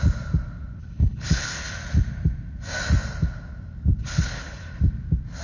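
Slow heartbeat, a double thump about once a second, with quick breaths in and out between the beats.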